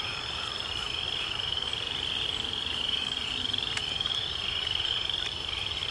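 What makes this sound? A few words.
frog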